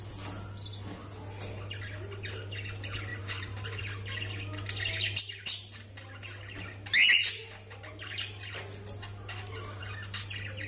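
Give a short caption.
Cockatiels flapping their wings in the cage and giving a few short, sharp squawks.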